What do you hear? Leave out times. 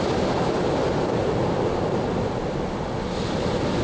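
Ocean surf washing on a beach: a steady rush of water.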